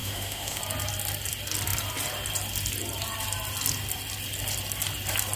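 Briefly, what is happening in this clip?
Sliced onions sizzling and crackling in hot ghee in a frying pan, frying for a tadka, with a few knocks and scrapes as a wooden spoon stirs them.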